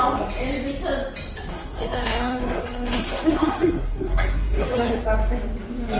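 Plates and cutlery clinking as people eat and serve a meal, with several sharp clinks over ongoing conversation.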